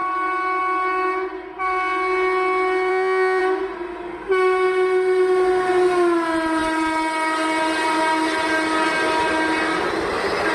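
Horn of an Indian Railways electric locomotive hauling an express, blown as long blasts with two short breaks. Its pitch drops about six seconds in as the locomotive passes at speed. Near the end the rush and wheel clatter of the passing coaches swells under the horn.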